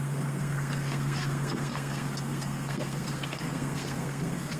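Clicks and knocks of fishing gear and a landing net being handled on a pontoon boat deck while a fish is brought in, with one sharper knock about three seconds in, over a steady low hum.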